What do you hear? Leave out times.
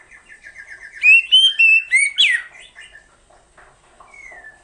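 Female Oriental magpie-robin calling.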